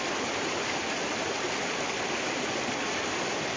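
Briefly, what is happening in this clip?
Flowing water rushing steadily, an even unbroken sound of a stream or cascade.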